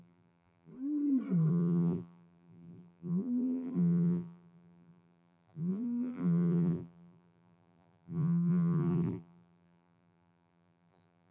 Sound effects > Animals
A very special sound of a male African lion calling for his brother. Recorded at Manyoni game reserve in KZN South Africa. I kept is raw so a little wind noise in the beginning and also can loop the sound.
Lion, Field-recording, calling, Nature